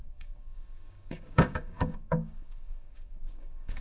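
A handful of short knocks and clicks in a small room, the loudest about halfway through. Near the end a steady noisy background comes in.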